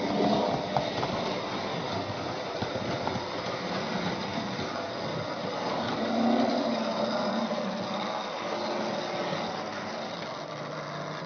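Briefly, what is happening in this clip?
Hornby Dublo three-rail model trains running on loose-laid track.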